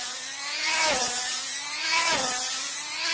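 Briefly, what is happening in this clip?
Tethered model race car's two-stroke glow engine running flat out around a circular track.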